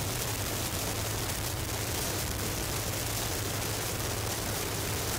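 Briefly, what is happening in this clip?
Harsh noise wall: a loud, unchanging mass of distorted static, with a heavy low hum beneath.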